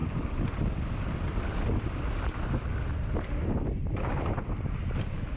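Wind buffeting the camera microphone during a fast mountain-bike descent, with the knobby tyres rumbling over dirt and the bike rattling over bumps in irregular knocks.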